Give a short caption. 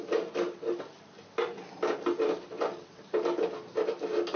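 A screwdriver turning screws out of a gas stove's burner mount, giving quick metal clicks and a squeaky rasp.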